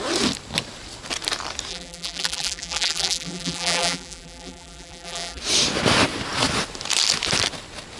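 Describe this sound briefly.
Dry woody brush crunching, tearing and rustling in irregular bursts.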